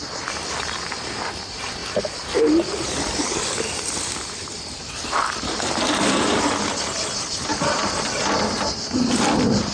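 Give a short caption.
A rake scraping dry pine needles across dirt ground in repeated irregular strokes, gathering them up to go into a wheelbarrow.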